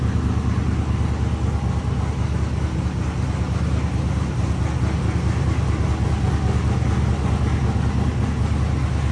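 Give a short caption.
Twin-turbocharged fifth-generation Chevrolet Camaro engine idling steadily on its first run after the turbo build.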